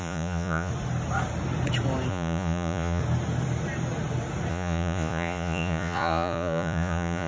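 Steady low electric hum of a shop's refrigerated drinks cooler, heard with its door open, with a few faint knocks of plastic bottles being handled on the wire shelves.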